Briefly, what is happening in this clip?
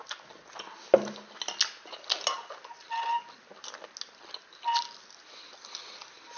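Close-up eating sounds: a person chewing and swallowing soft pancakes, with wet lip smacks and mouth clicks.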